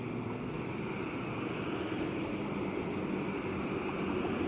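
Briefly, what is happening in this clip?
Muddy rainwater rushing steadily into a curbside culvert drain inlet, a continuous gushing flow.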